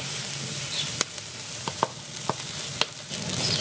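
T-bone steak sizzling on a grill grate over an open wood fire, which crackles underneath with about five sharp pops between one and three seconds in.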